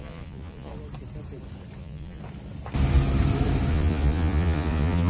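Cicadas shrilling steadily in summer heat. About two and a half seconds in it turns abruptly louder, with wind rumbling on the microphone under the insect noise.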